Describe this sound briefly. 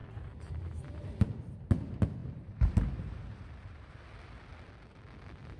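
Aerial firework shells bursting overhead.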